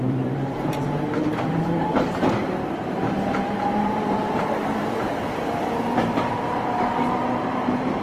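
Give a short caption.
Streetcar's nose-suspended (tsurikake) traction motor drive whining as the tram accelerates under power.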